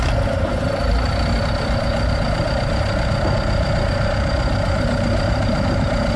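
Diesel engines of a bogged-down Ford 7610 turbo tractor and a CAT 313D2 excavator running steadily, with a thin steady high whine above the rumble. A rising whine starts near the end.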